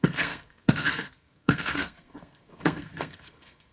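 Adhesive tape being pulled from a small handheld tape dispenser: four short strokes, roughly one a second.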